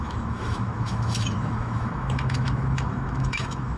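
Scattered light clicks and ticks of hand tools and small parts being handled, over a steady low hum; one sharper click about three and a half seconds in.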